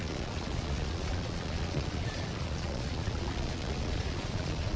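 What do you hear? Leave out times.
Steady ambient background noise with a continuous high, rapid insect-like trill that breaks off and starts again several times.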